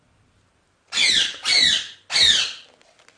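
Three short, high-pitched chirps of a budgerigar, each sweeping down in pitch, coming one after another between about a half and two and a half seconds in.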